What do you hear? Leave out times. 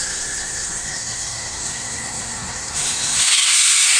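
Olive-oil-rubbed T-bone steak laid into a hot ridged grill pan.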